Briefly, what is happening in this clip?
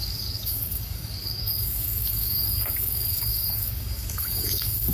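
Insects in the waterside grass buzzing and chirping with a regular pulse, over a steady low rumble, with a couple of faint knocks.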